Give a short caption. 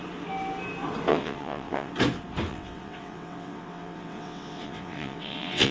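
Inside a JR Special Rapid train car standing at a station platform: a steady low hum from the train's equipment, broken by several sharp knocks and clicks.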